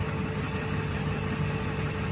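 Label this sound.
truck engine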